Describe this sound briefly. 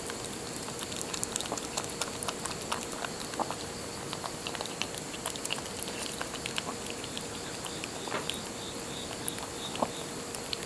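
Siamese kittens lapping raw egg from a plate.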